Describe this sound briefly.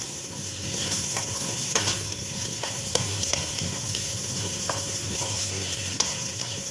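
Diced potatoes and onion sizzling in oil in a frying pan, stirred with a wooden spatula that scrapes and knocks against the pan.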